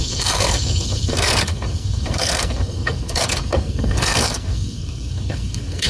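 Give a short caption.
Hand work under a car's dashboard.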